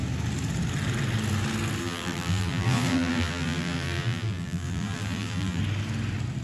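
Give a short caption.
Monster truck engine running loud, revving up in several surges as the truck drives around the dirt track.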